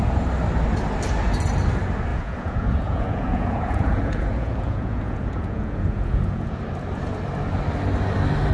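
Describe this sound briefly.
Street traffic.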